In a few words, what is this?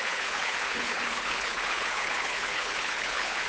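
audience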